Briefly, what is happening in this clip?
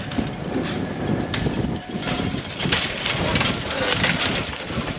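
Hurricane Idalia's storm wind buffeting the phone's microphone in a gusty, rushing rumble.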